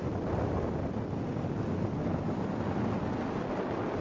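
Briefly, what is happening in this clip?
Steady rush of wind over the microphone and road noise from a moving car, heard from the car's open window.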